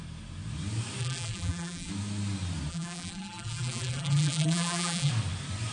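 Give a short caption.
Honda CB650R's inline-four engine revved through its stock exhaust.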